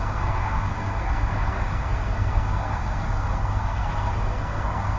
workum: berth of marina restaurant - the city, the country & me: sheep vs. road drone
berth of marina restaurant, sheep vs. road drone
the city, the country & me: july 31, 2015